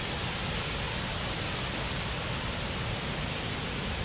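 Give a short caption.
Small waterfall cascading over rock ledges into a pool: a steady, unbroken rushing of water.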